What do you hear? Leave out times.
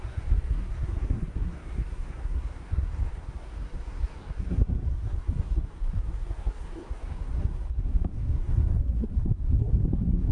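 Wind buffeting the microphone.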